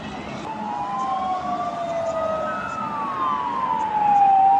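Sirens of several emergency vehicles wailing together, each slowly rising and falling in pitch, growing louder toward the end, over the rumble of road traffic.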